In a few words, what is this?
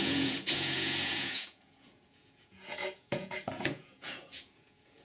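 power drill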